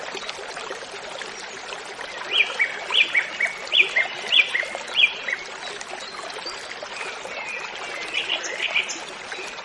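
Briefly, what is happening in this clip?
Birds chirping over a steady rush of running water.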